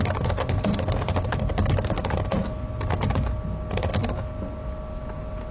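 Computer keyboard being typed on, keystrokes clicking in quick runs for about four and a half seconds, one of them sharper about two and a half seconds in, then stopping: a short line of text being typed.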